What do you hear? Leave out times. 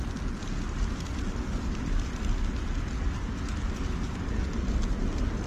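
Outdoor snowfall ambience: a steady hiss like light rain from wet snow falling, over a low, fluttering wind rumble on the microphone.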